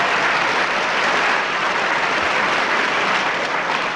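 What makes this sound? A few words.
audience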